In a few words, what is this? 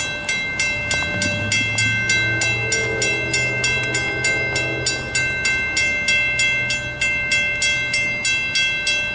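crossing bell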